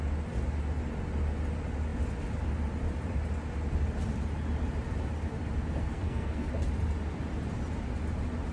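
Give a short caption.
Steady low rumble of engine and road noise heard inside the cab of a large bus-style vehicle cruising at highway speed on a wet road.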